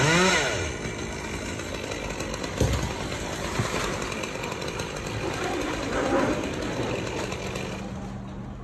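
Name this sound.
chainsaw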